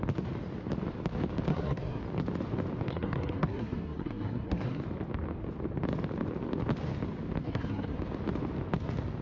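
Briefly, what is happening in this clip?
A large fireworks display with many shells bursting at once: a dense, unbroken run of overlapping low booms, with sharp cracks throughout.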